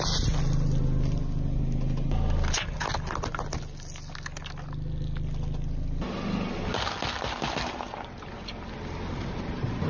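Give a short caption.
A car tyre rolling slowly over objects on asphalt and crushing them: cardboard drink cartons bursting with loud cracks and crackling.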